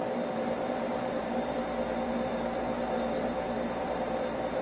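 Steady mechanical hum of a fan-type motor running, with a few even tones in it, and faint mouse clicks about a second in and again past three seconds.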